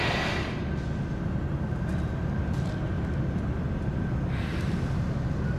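Car ferry Osado Maru's machinery rumbling steadily as the ship works away from the quay, with a faint steady whine over it. Two short bursts of hiss, at the start and about five seconds in.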